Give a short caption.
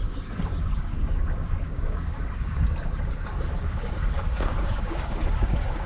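Wind rumbling on the microphone, with scattered small bird chirps.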